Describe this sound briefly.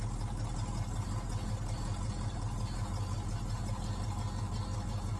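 A 1966 Ford Mustang's 289 V8 with Hooker headers idling, heard loud at the tailpipe as a steady, throbbing low exhaust rumble.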